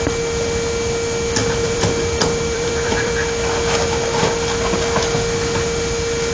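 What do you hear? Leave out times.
A steady mid-pitched hum.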